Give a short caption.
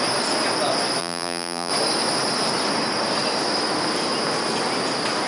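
Low-floor electric tram rolling slowly past at close range: a steady, even running noise with a constant high-pitched hiss or whine above it.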